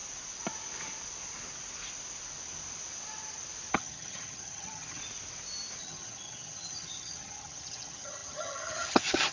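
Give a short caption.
Roosters crowing several times, over a steady high whine.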